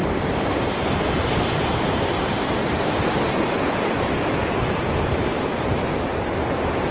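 Lake Ontario waves washing steadily onto the shore, with some wind on the microphone.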